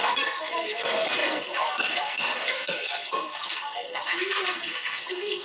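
Metal spoon scraping and clinking against a glass bowl while scooping milk-soaked cuscuz, with chewing between scoops.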